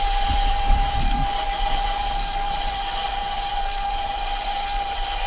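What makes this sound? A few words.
drill press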